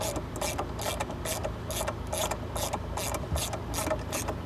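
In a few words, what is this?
ratchet wrench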